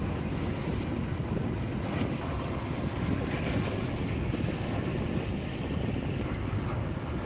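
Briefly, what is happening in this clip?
Steady road and engine noise heard from inside a moving vehicle in traffic, with short horn toots from surrounding vehicles now and then.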